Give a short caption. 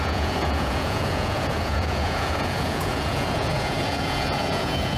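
Electric city trams passing close by, steel wheels rumbling and clicking over the street rails.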